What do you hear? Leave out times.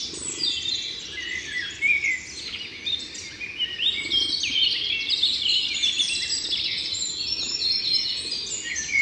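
Songbirds singing and calling together: a dense, unbroken chorus of chirps and rapid trills.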